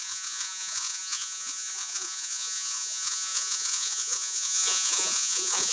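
Raw chicken pieces sizzling as they go into a hot iron pan of fried shallots and spices, the sizzle growing steadily louder, with a metal spoon scraping and stirring the pan near the end.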